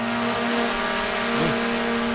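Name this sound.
drone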